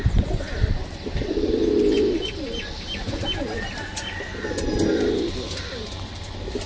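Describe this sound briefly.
Pigeon cooing: about eight low, short coos at irregular intervals, with faint chirps of small birds higher up.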